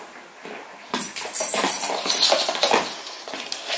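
A dog moving about and scrabbling: a quick, irregular run of clicks and rustles starting about a second in.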